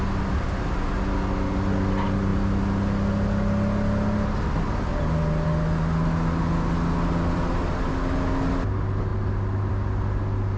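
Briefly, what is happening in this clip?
BMW E36 328is straight-six engine heard from inside the cabin, pulling up through the gears. Its pitch climbs slowly in each gear and drops at each shift, several times over.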